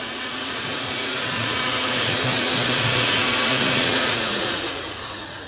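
Handheld vacuum cleaner running, a steady motor hum under a hiss of rushing air; it dies away about four and a half seconds in, and a short click follows near the end.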